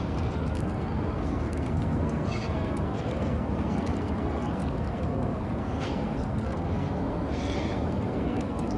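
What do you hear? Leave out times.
Canoe paddle blade sculling back and forth in the water beside the hull, a gentle swishing of water, over a steady low rumble, with a few brief bird calls scattered through.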